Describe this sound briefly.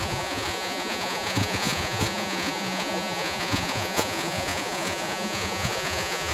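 Wind buffeting the microphone in uneven low rumbles, over a steady rushing hiss of outdoor air.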